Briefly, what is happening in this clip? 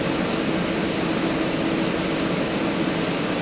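Detroit Diesel Series 50 engine of a 1999 Nova Bus RTS heard from inside the bus, running steadily.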